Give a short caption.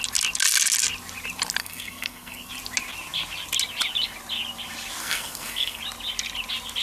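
Close hand-handling noises of mussel shells and loose pearl beads being scooped and moved: short crunching and clattering bursts.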